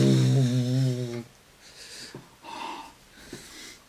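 A man's long wordless cry of pain, held for about a second and a half with a wavering pitch, then two short breathy exhales. This is his reaction to the burn of naga morich chili powder in his mouth, a pain that keeps returning after milk.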